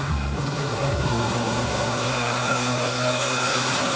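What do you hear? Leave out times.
Small moped engines running during a race.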